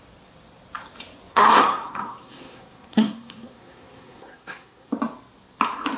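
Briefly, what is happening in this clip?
Hard plastic marble run pieces handled and snapped together: irregular clicks and knocks with some rubbing of plastic on plastic.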